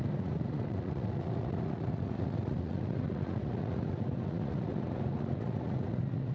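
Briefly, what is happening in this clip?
Honda VFR750's V4 engine running at a steady highway cruise, buried under heavy wind rush on the microphone.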